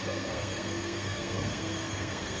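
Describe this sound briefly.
Steady whirring of kitchen ventilation fans, with a thin high whine on top.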